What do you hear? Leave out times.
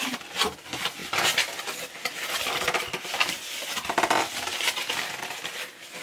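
Cardboard box being handled and folded open: irregular rustling and scraping of cardboard with short light knocks.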